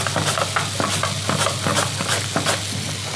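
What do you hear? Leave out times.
Skin-on raw potato being sliced on a handheld mandoline.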